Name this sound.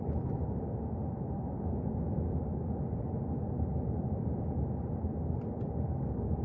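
car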